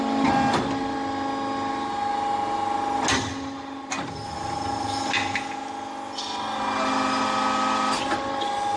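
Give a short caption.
RUF briquetting press for metal chips running, its hydraulic power unit giving a steady hum.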